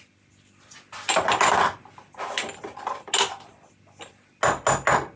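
Spice containers being handled and shaken over a dish of chicken: two short stretches of rattling and scraping, then three quick sharp knocks near the end.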